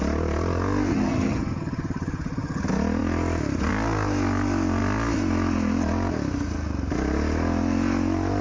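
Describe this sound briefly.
Yamaha Raptor 700 quad's single-cylinder four-stroke engine being ridden hard. Its pitch rises and falls again and again as the throttle is opened and closed.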